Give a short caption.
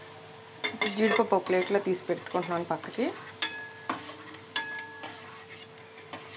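Cashews, and later dried red chillies, sizzling in hot oil in a steel kadai, with a steel slotted spoon stirring and scraping against the metal in several squealing passes.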